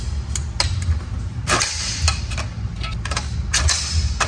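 Aluminium bimini-top frame tubes clicking and knocking together as the bows are fitted onto the side rail: a string of short, sharp clicks at uneven intervals.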